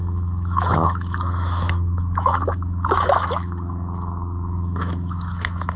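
Water splashing and sloshing at the kayak's side in a few short splashes as a small snapper is handled at the surface, over a steady low hum.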